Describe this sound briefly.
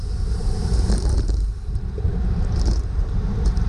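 Steady wind noise buffeting a GoPro's microphone on a racing bicycle at speed, with tyre and drivetrain noise underneath.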